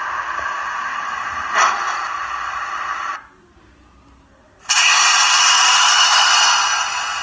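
Steady hissing noise that cuts out abruptly about three and a half seconds in, comes back suddenly and louder about a second and a half later, then fades near the end; a short click about two seconds in.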